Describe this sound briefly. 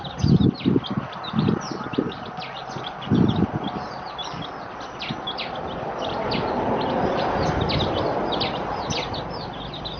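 A brood of newly hatched chicks peeping continually.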